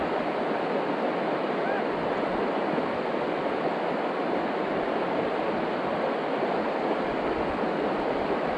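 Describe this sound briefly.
Shallow river running over a stony bed, a steady rush of water over the rocks.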